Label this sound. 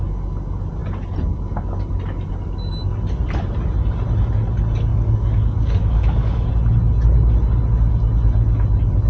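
boat engine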